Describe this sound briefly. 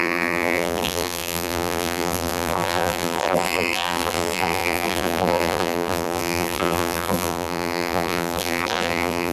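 Scattered small clicks and rattles of pliers and metal cable fittings being handled while a throttle cable is worked loose at a Yamaha Waverunner III 650's handlebar.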